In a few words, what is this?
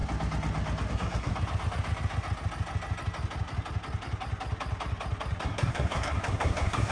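truck engine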